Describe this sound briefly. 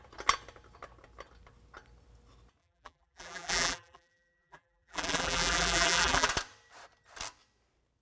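Cordless electric impact driver running in the resonator coupler bolts.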